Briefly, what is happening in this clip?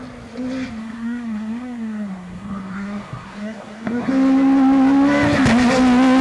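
Rally car engine at high revs, its pitch rising and falling with the gear changes as the car comes along the valley road.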